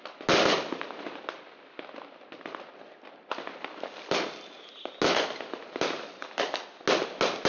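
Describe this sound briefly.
Fireworks going off in a dense, irregular string of sharp bangs and cracks, some loud and close, others fainter.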